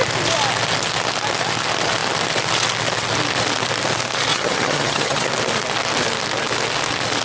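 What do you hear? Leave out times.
Steady rain falling close to the microphone, a dense hiss made of many small drop hits.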